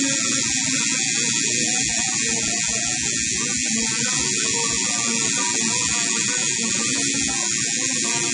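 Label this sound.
tattoo machine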